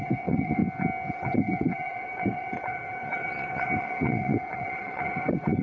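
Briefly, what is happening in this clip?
Steam locomotive hauling a train as it approaches: a run of exhaust chuffs.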